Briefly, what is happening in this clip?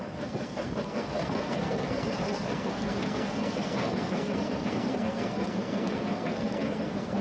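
Train running along the rails, its wheels clicking over the rail joints, with a steady low hum underneath.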